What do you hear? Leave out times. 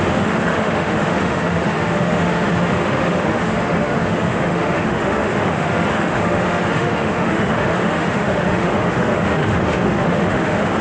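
Steady cabin noise of a coach driving at highway speed in heavy rain: a low engine drone under the hiss of tyres on the wet road and rain on the windscreen.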